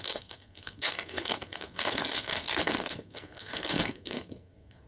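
Foil booster-pack wrapper being torn open and crinkled in the hands, a dense crackling rustle that stops about four and a half seconds in.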